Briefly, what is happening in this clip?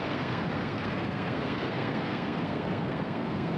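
Surf washing in and breaking on a beach as a steady, dense rush of water.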